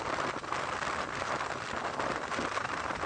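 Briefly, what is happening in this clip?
Steady rush of wind over the microphone, mixed with the engine and road noise of a motorcycle riding along a paved road.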